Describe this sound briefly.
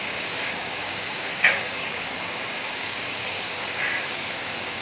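Compressed-air paint spray gun hissing steadily as it sprays.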